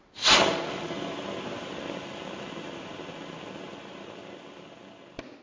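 Beam central vacuum wall inlet pulling air: a sudden loud rush as suction starts through the opened inlet, settling into a steady hiss that slowly fades. Near the end a sharp click comes as the inlet door snaps shut, and the hiss stops.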